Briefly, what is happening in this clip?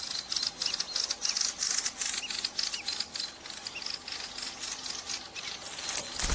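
Songbird singing short, falling, trilled phrases over a steady background hiss.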